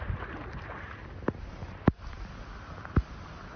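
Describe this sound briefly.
Heavy tropical-storm rain falling with a steady hiss, broken by frequent sharp taps and several louder knocks.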